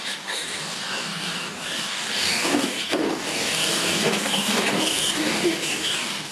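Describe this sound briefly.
Electric R/C monster trucks racing flat out on a hard floor: motors and gears whining up and down as they accelerate and slow, with tyres squealing.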